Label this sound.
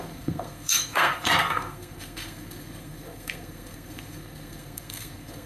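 kitchenware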